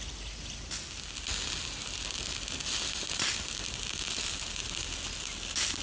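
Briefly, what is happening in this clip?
Whole duck roasting on a bamboo spit over charcoal embers, sizzling.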